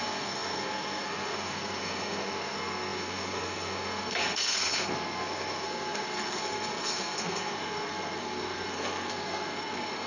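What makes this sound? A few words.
kitchen noise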